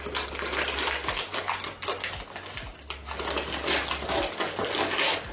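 Brown kraft wrapping paper rustling and crinkling as a gift box is unwrapped by hand, an uneven run of crackles that ends shortly before the close.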